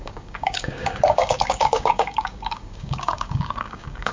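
Carbonated lager poured from a can into a glass: splashing and glugging with a crackle of fizz, starting about half a second in and stopping just before the end.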